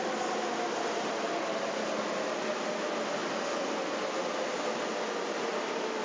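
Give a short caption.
Metro train pulling in along an underground platform: a steady rush of wheel and running noise, with the electric traction motors' whine falling slowly in pitch as the train slows.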